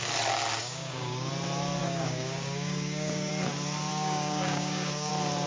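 Two-stroke string trimmer running at high revs. The engine eases off about half a second in, then revs back up and holds steady.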